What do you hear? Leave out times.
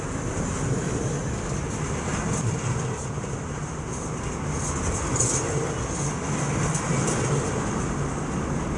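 Freight wagons rolling directly over the listening point between the rails: a loud, steady rumble of steel wheels on rail, with frequent small clicks and rattles from the running gear.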